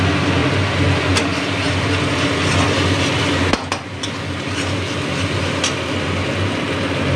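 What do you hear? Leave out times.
Onion-and-spice paste frying in a steel wok, stirred with a long steel spoon that clinks against the pan a few times, over a steady mechanical hum.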